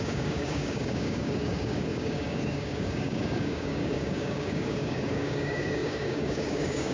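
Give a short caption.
Double-stack intermodal well cars of a freight train rolling past close by: a loud, steady rumble and rattle of steel wheels on rail, with faint high wheel squeal now and then.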